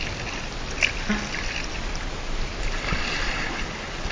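Sea water slapping and splashing against a kayak's hull, irregular and choppy, with a low rumble of wind on the microphone.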